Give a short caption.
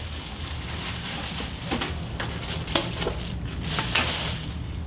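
Rustling and crinkling with scattered clicks and knocks as ceiling fan parts are handled.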